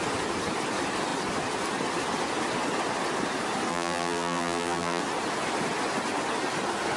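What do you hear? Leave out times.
Steady, even rushing noise of wind and tyres from a moving vehicle.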